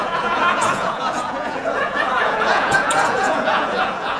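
Many voices chattering and laughing together at once, a crowd's steady mixed babble with chuckles running through it.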